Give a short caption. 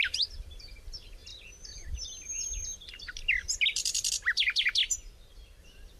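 Birds singing: a mix of short whistles, chirps and warbled phrases over a faint low rumble.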